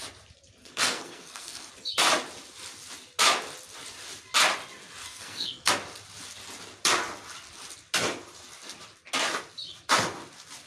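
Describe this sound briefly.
Steel shovel digging and scraping into a water-soaked pile of sand, gravel and cement, mixing concrete by hand on the ground.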